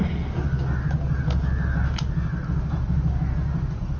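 A steady low hum with a few sharp clicks, and faint bird calls in the background.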